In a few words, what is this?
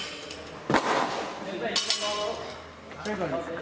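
barbell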